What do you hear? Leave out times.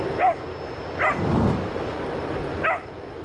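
Four short, yelping animal calls, each a quick arching cry, spaced irregularly over steady background noise.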